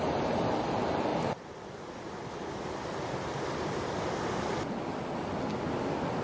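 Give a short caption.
Steady rush of a stream's running water.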